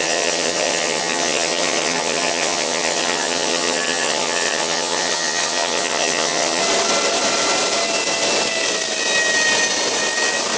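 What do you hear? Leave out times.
Homemade small jet engine spun up by a hand-held starter: a thin whine climbs steadily in pitch throughout.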